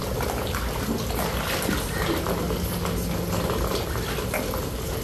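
Steady hiss of rain falling on a pool and its screened enclosure, with faint scattered patter and light water splashing from swimmers.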